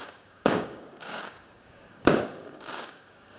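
Aerial firework shells bursting overhead: two sharp bangs about a second and a half apart, each trailing off, with quieter hissing bursts between them.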